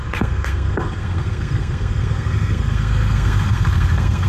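Hand claps, about three a second, during the first second, then a low rumble that slowly grows louder.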